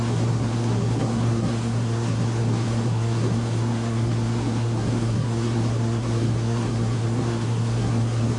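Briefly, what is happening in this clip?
Cabin drone of a Cessna T303 Crusader's twin piston engines and propellers in cruise, heard from inside the cockpit: a steady, loud low hum with rushing air noise over it.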